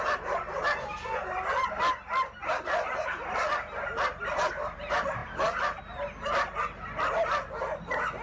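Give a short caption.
Many dogs barking and yelping at once in a continuous, overlapping chorus of kennel barking.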